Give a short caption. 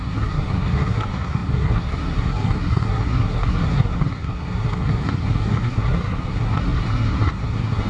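Vintage warbird's piston engine droning steadily in flight, heard from inside the cockpit with rushing air over the canopy.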